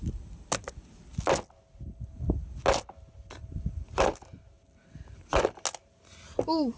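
A hammer repeatedly striking a plastic fidget spinner on a stone slab: about seven sharp blows, roughly one a second, with two in quick succession near the end. The blows knock the spinner's centre bearing out and bend it.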